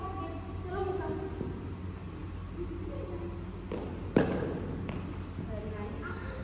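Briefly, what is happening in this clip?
People talking in the background.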